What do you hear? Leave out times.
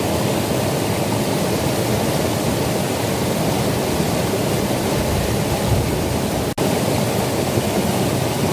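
A mountain stream rushing and splashing over a small rocky cascade.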